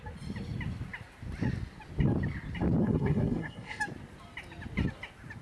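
Eurasian coot chicks giving short, high peeping calls over and over, with louder, rough low-pitched bursts underneath, the loudest from about two to three and a half seconds in.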